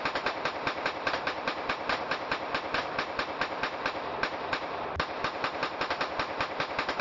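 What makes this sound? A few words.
pistol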